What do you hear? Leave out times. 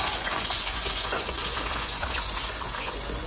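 Egg frying in a nonstick pan, a steady sizzle.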